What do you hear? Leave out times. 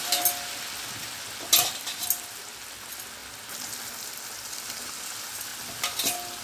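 Potato sticks deep-frying in hot oil in a metal kadai.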